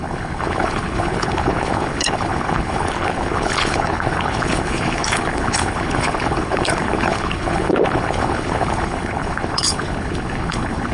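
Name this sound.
liquid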